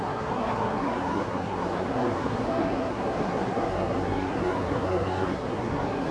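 Tokyo Metro Tozai Line train moving alongside the platform in an underground station: a loud, steady rumble of wheels and running gear with a steady low hum beneath it.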